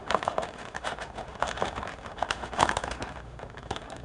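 Plastic blister packaging crinkling and crackling in irregular small clicks as a knife blade slices under it to cut it free of the cardboard backing card.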